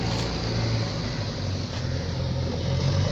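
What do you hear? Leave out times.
Small electric RC plane's brushless motor and propeller buzzing in flight, its pitch stepping up and down as the throttle changes.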